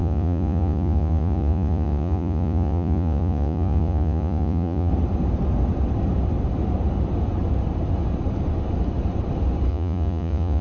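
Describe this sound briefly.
Airbus A380 landing rollout heard from inside the cabin: a loud, steady low rumble of engines and runway.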